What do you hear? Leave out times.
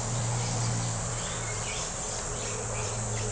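Insects trilling in a continuous high-pitched drone, with many short chirps over it and a low steady hum underneath.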